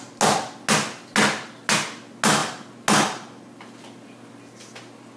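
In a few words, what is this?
soap mold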